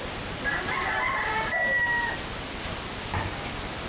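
A rooster crowing once, a pitched call of about a second and a half that ends on a held note. Near the end comes a single thump, a basketball bouncing on concrete.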